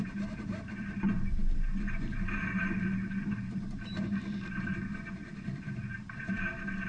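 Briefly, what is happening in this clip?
Water rushing along the hull of a small sailboat under way.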